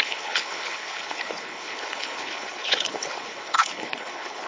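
A hiker's footsteps climbing a mountain trail: scattered scuffs and crunches underfoot, with one sharp, louder crunch a little under four seconds in.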